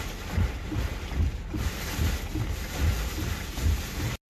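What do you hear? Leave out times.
Severe-thunderstorm wind and heavy rain lashing a vehicle, a steady noisy rush with irregular gusts buffeting the microphone in low thumps.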